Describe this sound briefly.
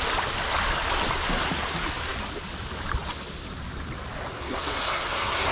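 Mediterranean waves breaking and washing onto the shore, swelling in about six surges with a softer hiss of water between them.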